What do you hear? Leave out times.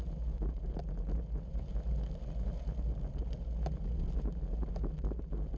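Bicycle tyres rolling over a gravel road, a steady low rumble with many small ticks of loose stones, mixed with wind buffeting a bike-mounted camera microphone.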